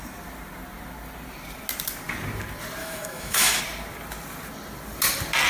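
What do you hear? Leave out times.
Plastic snap clips of an Acer Aspire E5-573G laptop's case clicking loose one after another as a plastic card is pried along the seam, with short scrapes of the card between the snaps.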